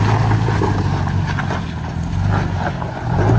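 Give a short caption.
Pickup truck engine working at low speed as it crawls over rock, the drone swelling and easing with the throttle.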